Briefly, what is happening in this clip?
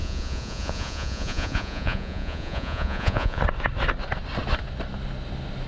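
Dive boat's engine running with a steady low drone, with wind and a run of knocks and rattles from gear on deck.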